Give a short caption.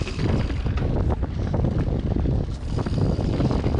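Orbea Oiz mountain bike descending a rocky dirt trail at speed: steady wind rushing over the microphone, mixed with the rumble and irregular rattling of the tyres and bike over stones.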